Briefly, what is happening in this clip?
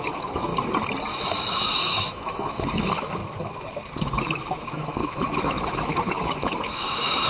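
Scuba regulator breathing heard underwater.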